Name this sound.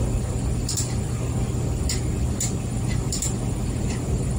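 computer mouse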